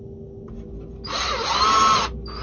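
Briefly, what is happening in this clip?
Cordless drill driving screws through a thin bent wooden strip into the edge of a round wooden disc: three main runs, each rising and falling in pitch with the trigger, with short trigger blips and knocks between them.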